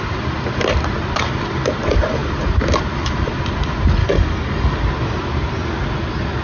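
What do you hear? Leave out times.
Plastic takeaway containers and a disposable bowl being handled on a table.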